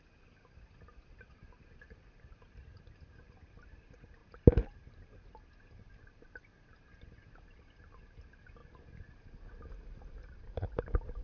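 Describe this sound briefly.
Muffled underwater sound picked up by a camera submerged in a garden pond: a faint steady hum with scattered small clicks and knocks.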